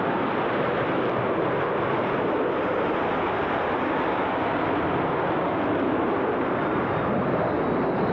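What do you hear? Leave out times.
Eurofighter Typhoon's twin EJ200 jet engines roaring on afterburner as the jet manoeuvres overhead: a loud, continuous roar that swells and shifts as it turns.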